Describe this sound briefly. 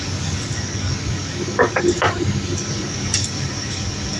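Handling clicks and knocks of a small plastic lure body being pried apart and its halves set down on a wooden worktable.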